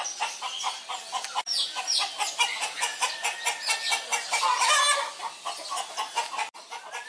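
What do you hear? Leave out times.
Many caged birds calling together: short high chirps over a dense, rapid chatter of calls.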